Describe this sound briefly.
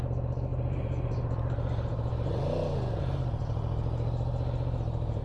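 2023 Yamaha R1's crossplane inline-four engine running at low revs as the bike is ridden away.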